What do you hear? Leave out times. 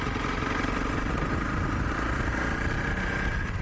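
Honda CRF250 Rally's single-cylinder engine running steadily while riding along the road, mixed with wind rushing over the camera microphone.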